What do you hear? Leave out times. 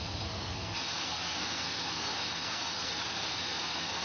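2004 Dodge Ram 1500's 4.7-litre V8 idling, running rough just after it has been brought back from a no-crank fault.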